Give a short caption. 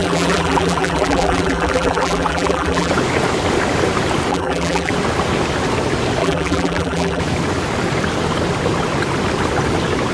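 Steady, even rushing noise of flowing water, unbroken throughout.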